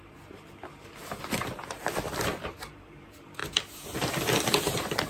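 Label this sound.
paper bag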